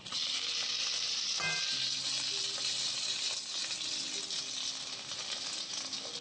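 Egg poach sizzling loudly in hot oil in a very hot metal kadai, starting just after the egg is flipped over with a steel spatula. There is a click at the very start and a short metallic clink about one and a half seconds in, and the sizzling cuts off suddenly near the end.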